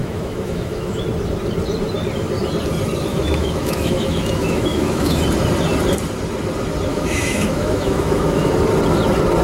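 Class 810 'Motorák' diesel railbus approaching at low speed, its engine running steadily and growing louder as it nears, with birds chirping. A brief hiss about seven and a half seconds in, and the sound cuts off abruptly just before the end.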